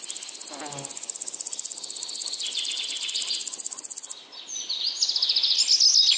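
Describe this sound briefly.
Songbirds singing repeated short, rapid trilled phrases.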